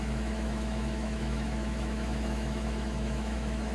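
Steady room hum and hiss with a few held low tones, unchanging, with no distinct events.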